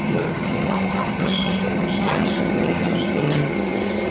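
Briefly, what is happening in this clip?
A steady electrical hum, with a few faint clicks.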